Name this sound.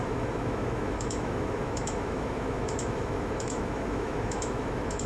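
computer mouse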